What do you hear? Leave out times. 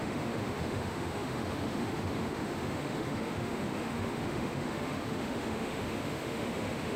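Floodwater rushing across a highway and pouring over the edge of the road: a loud, steady rushing of water with no break.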